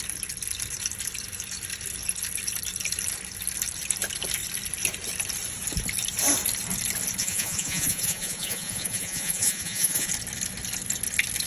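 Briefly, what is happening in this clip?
Aquarium filter water trickling and dripping into the tank, over a steady low hum.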